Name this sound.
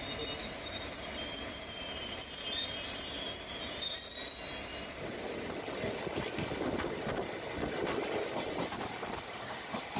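train wheels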